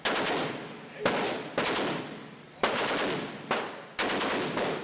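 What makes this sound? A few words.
machine gun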